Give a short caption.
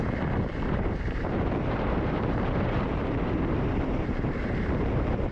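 Wind rushing over an action camera's microphone on a mountain bike at speed, with a steady rumble of tyre and road noise beneath it.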